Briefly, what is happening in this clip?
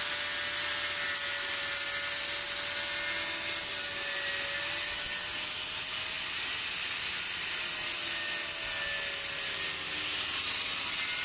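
Oxy-fuel cutting torch hissing steadily as it burns through a steel leaf spring pack, with a faint wavering tone under the hiss.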